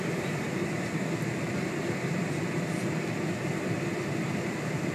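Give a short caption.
Steady cabin noise of a Boeing 747 on final approach: engine and airflow sound heard from inside the passenger cabin, deepest in the low range and unchanging in level.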